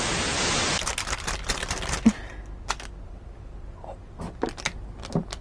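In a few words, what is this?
static noise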